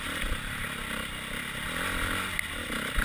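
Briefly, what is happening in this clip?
Dirt bike engine, heard through a helmet camera, revving up and down as the throttle is opened and closed on a rough trail.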